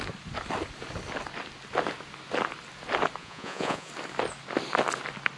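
Footsteps on a gravel path at a steady walking pace, just under two steps a second.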